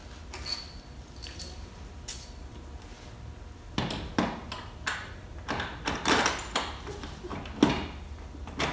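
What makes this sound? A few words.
hand tools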